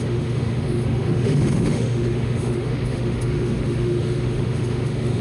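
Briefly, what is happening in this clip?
Steady low mechanical hum.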